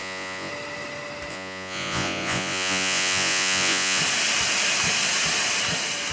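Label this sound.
steam locomotive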